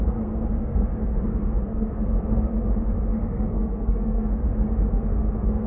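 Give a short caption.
A steady low rumbling drone with a held low hum under it, unchanging throughout and with no beat.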